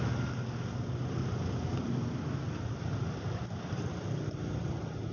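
Steady road traffic noise with motor vehicle engines running, and a couple of faint clicks.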